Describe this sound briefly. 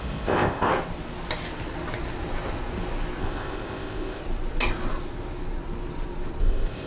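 Soaked rice vermicelli (bihon) with chicken and shrimp sizzling in a hot wok as it is stir-fried with a wooden spatula: a steady frying hiss broken by a few sharp scrapes and knocks of the spatula against the wok at irregular moments.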